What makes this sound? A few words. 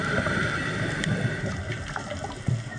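underwater bubbles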